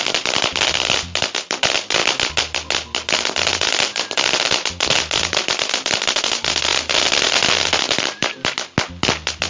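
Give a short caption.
Fireworks crackling.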